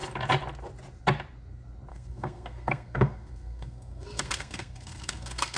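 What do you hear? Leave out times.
A deck of oracle cards being shuffled by hand: irregular bursts of flicking, slapping card edges with a few sharper taps in between.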